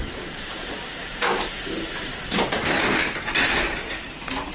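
Irregular rustling and knocking noises, strongest in a cluster past the middle, with a faint steady high-pitched tone over the first half.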